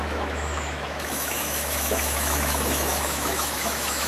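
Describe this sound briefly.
River water flowing and lapping.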